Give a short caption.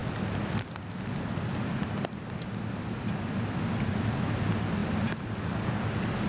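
Hurricane-force wind and rain in a dense, steady rush.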